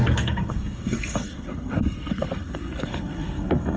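Scattered light clicks and knocks of kitchen utensils being handled, with a sharper knock about two seconds in and another near the end.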